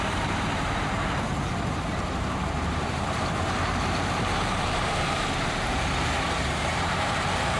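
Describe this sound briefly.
Heavy diesel construction machinery, a bulldozer and a dump truck, running steadily.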